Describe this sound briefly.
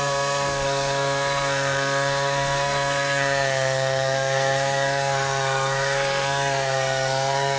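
Stihl 070 two-stroke chainsaw running at full throttle under load, ripping lengthwise along a squared timber.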